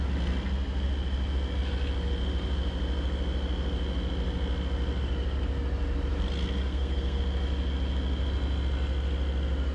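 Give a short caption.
Heavy diesel dump truck backing up to an asphalt paver.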